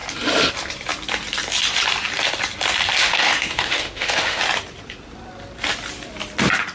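Candy bar wrapper crinkling and crackling as it is handled and opened, for about five seconds. Then one sharp snap near the end, as a piece of the chocolate bar is broken off.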